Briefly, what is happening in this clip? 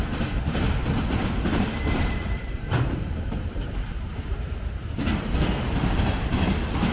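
Autorack freight cars of a CSX train rolling past close by, a steady rumble with the wheels clattering over the rail joints.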